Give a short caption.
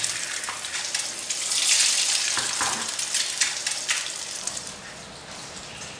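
Food frying in a pan on a gas hob.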